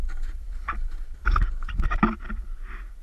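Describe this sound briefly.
Camera handling noise: knocks and crunching scrapes of snow as the camera is moved and set down in the snow, over a low rumble of wind buffeting the microphone.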